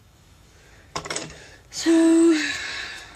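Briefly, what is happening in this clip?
Clicks and clatter of a plastic mascara tube and other makeup items being handled.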